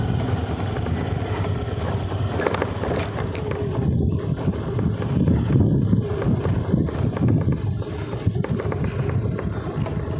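A vehicle driving along a rough, rutted dirt track: a steady low engine rumble with uneven jolts and a few knocks as it goes over the bumps of the broken road.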